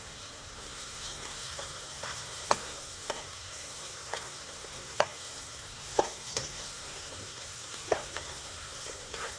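Sliced mushrooms sizzling in butter and olive oil in a frying pan as they start to brown. From about two and a half seconds in they are stirred with a plastic slotted spoon, which clicks and knocks against the pan about once a second.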